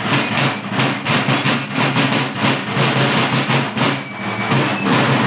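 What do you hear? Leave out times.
A military marching band playing in the street: drums beating a fast, even march rhythm over low, held brass notes.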